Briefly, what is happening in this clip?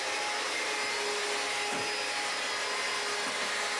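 Vacuum cleaner running at full speed: a steady rushing of air with a high motor whine over it.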